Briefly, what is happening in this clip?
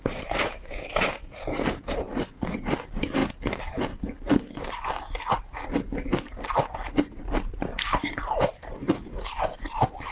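A person biting and chewing hard frozen ice bars right next to a clip-on microphone: close, continuous crunching with many sharp cracks of breaking ice.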